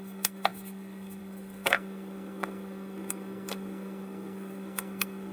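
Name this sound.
hum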